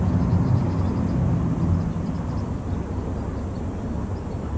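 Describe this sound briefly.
A distant engine running with a low, steady drone that shifts in pitch a few times.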